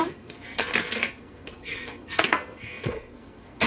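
Kitchenware being handled: a few sharp clicks and knocks of dishes and plastic food containers, the loudest near the end, over a faint low voice.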